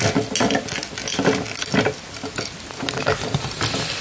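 Lego bricks being handled and fitted together by hand: faint small plastic clicks and rustles, with a brief louder cluster right at the start and scattered ticks after.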